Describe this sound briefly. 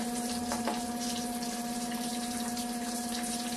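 Bangus (milkfish) frying in oil in a wok: a steady sizzling hiss with a few faint ticks, over a steady low hum.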